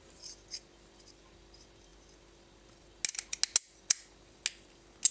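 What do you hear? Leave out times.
Scattered small metallic clicks as a screwdriver turns the screw of a knife-sharpener clamp and the clamp and knife are handled.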